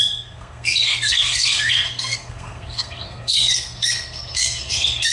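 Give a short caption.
Lovebirds chirping and squawking in rapid, shrill bursts, the calls coming in runs with short pauses between them.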